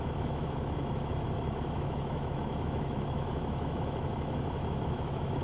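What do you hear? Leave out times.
Caterpillar C9 ACERT diesel engine of a 2004 Neoplan AN459 articulated transit bus, heard from a rear seat inside the bus, running at a steady pitch with a low hum.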